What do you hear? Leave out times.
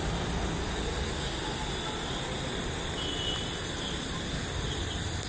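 Steady outdoor night background.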